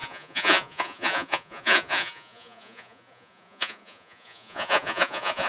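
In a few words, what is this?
coping saw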